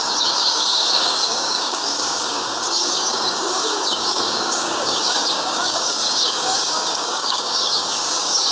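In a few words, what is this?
songbird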